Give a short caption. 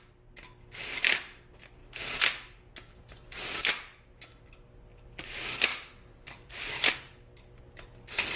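Cordless impact driver rattling main bearing cap bolts loose from a V8 engine block, one bolt after another.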